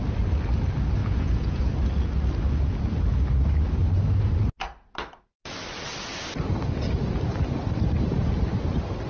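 Steady rain outdoors with a low rumble on the microphone. About four and a half seconds in it cuts out for two sharp clicks of a tape-deck button, then a short burst of loud static hiss, before the rain comes back.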